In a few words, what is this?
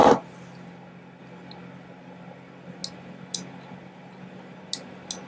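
keyboard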